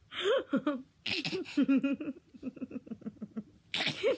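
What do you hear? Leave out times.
A woman and a baby laughing together in several bouts of quick, breathy ha-ha pulses, with short gaps between the bouts.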